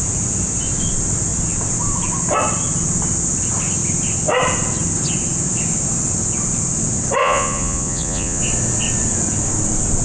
Soundscapes > Urban
250731 084650 PH Calm morning in a Filipino suburb
Calm morning in a Filipino suburb, with cicadas. I made this recording during a calm morning, from the terrace of a house located at Santa Monica Heights, which is a costal residential area near Calapan city (oriental Mindoro, Philippines). One can hear predominant cicadas, the neighbour’s dog barking sometimes, some birds chirping, as well as distant traffic hum, and few human activities. Recorded in July 2025 with a Zoom H6essential (built-in XY microphones). Fade in/out applied in Audacity.